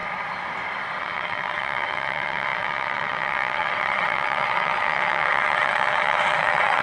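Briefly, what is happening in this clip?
Onboard sound decoders in HO-scale CSX diesel locomotives (a ScaleTrains SD40-3 leading two Intermountain GE Evolution units) playing diesel engine sound through their small speakers.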